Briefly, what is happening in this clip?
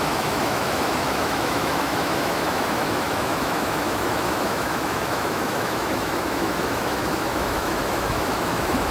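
Water rushing steadily over the rock ledges of a lake spillway waterfall and through the shallow rapids below it.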